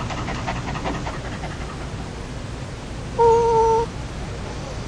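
A small shaggy dog gives one short, steady whine a little past halfway, after a stretch of faint quick ticking.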